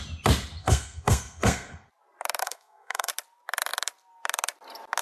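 About five sharp hammer blows, a claw hammer driving 1 1/2 inch roofing nails through a half-inch plywood gusset into a 2x6 truss. After about two seconds the blows stop and are followed by several short bursts of rapid, thin clicking.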